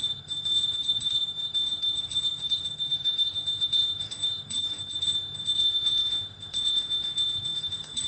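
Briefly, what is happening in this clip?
Small worship bell rung rapidly and continuously.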